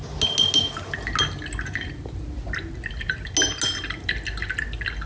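A watercolour brush being rinsed in water, with faint swishing and a few sharp ringing clinks of the brush against its container: two about half a second in, one soon after, and two more past the middle.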